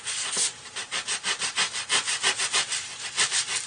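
Hobby knife sawing back and forth through a foam RC airplane wing, trimming a small recess, in quick scratchy strokes about six a second.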